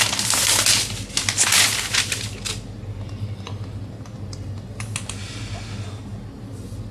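Crinkling and rustling of the thin protective wrap sheet as it is peeled off a new iPad Pro, busy with sharp crackles for about three seconds, then dying down to a few soft handling taps and one brief rustle.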